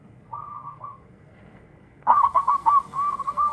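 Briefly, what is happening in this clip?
Zebra dove (perkutut) cooing.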